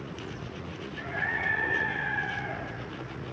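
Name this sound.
bird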